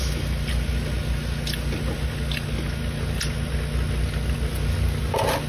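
Steady low hum of a running freezer, with a few faint clicks and ticks, the sharpest about five seconds in and a short cluster near the end.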